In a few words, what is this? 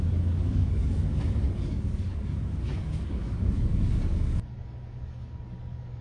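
vehicle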